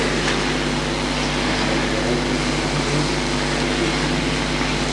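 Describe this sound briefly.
Steady low electrical hum with hiss from an old recording's microphone and sound-system chain, with no voice yet.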